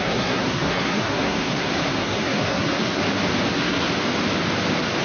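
Waterfall pouring over a rock ledge: a steady, even rush of falling water.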